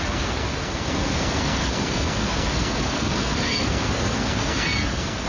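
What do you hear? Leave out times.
Steady rushing of Bridal Veil Falls at Niagara, heard close at its foot, falling water crashing onto the rocks.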